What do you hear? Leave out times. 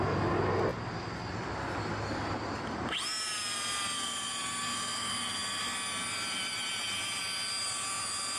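Handheld electric rotary polisher running steadily with a high, even whine while its pad buffs a truck's painted door. The buffer is kept at a low speed of about 1000 rpm, with no compound.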